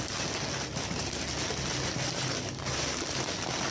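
Plastic parcel packaging crinkling and rustling as it is pulled and torn open by hand, with many irregular crackles.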